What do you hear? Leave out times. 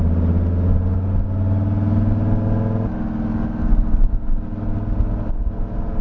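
Mercedes T1 camper van's engine running as it drives, heard from inside the cab.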